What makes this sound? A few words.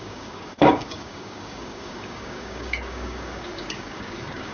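pouring water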